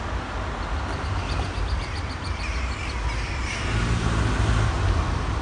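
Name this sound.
bird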